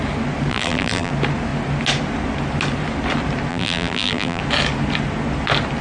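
Plastic snack bag of chocolates being handled and set down, giving a string of sharp crinkles and clicks, over a faint steady low hum.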